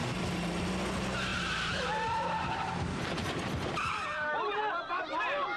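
Film soundtrack of a vehicle chase: a loud, dense wash of engine and tyre noise with skidding squeals. About four seconds in, the engine noise drops back and many voices shout and scream.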